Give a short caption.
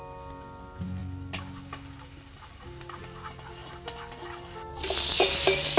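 Stir-frying in a wok: a low sizzle of minced shallot and chilli in oil.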